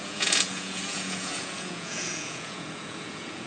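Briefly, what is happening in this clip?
Steady hum of a car idling, heard from inside the cabin.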